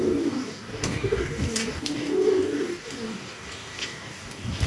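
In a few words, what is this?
pigeon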